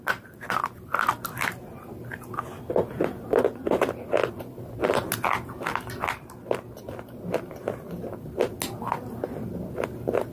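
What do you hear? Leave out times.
Crunchy chewing of a white slate pencil bar.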